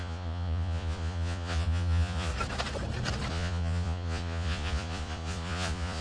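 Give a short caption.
Concrete mixer truck's diesel engine running steadily in the background, with intermittent scraping of hand tools working wet concrete.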